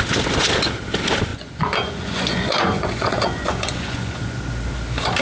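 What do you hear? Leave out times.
Small metal hand tools clicking and clinking against a rusty truck's parking-brake cable fitting.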